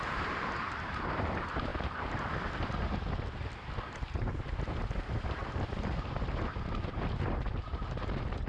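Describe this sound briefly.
Wind buffeting an action camera's microphone during a bicycle ride: a loud, gusting, low noise that rises and falls unevenly.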